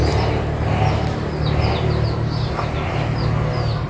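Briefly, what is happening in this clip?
Ducklings peeping: many short, high, falling peeps in quick succession, over a steady low hum.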